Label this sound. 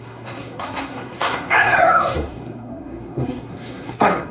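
cat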